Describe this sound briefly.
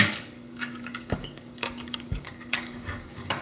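Scattered light clicks and taps of a plastic credit card being handled against a metal heat sink on a circuit board, over a faint steady hum.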